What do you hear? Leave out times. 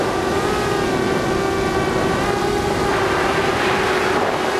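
ZMR250 FPV quadcopter's brushless motors and propellers whining at a nearly steady pitch, with wind buffeting the onboard microphone.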